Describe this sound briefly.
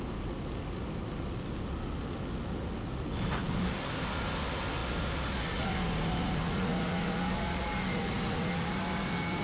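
Wood-Mizer LT35 sawmill's engine running steadily.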